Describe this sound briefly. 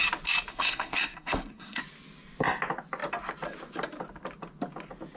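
A screwdriver turning screws out of a Dell 7010 desktop's steel case, with scattered sharp clicks, scrapes and rattles of metal parts being handled.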